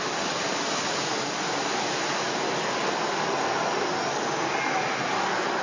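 Ocean surf churning and breaking against rocks, a steady rush of foaming water.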